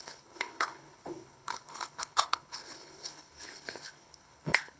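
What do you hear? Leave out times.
Small scissors cutting drainage holes in the bottom of a thin clear plastic cup: sharp snips and clicks in irregular clusters, with light crackling of the plastic.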